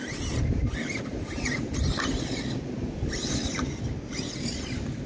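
Axial SCX24 1:24 RC crawler's small brushed motor and metal transmission gears whining as it climbs over a rock and roots, the pitch rising and falling with the throttle. There is a sharp knock about two seconds in.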